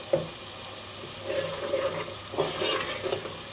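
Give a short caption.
Onion, tomato and spice masala frying in ghee in a metal pot, sizzling as a spoon stirs and scrapes through it, with a few sharp clicks of the spoon against the pot. The masala is fully fried and has released its ghee.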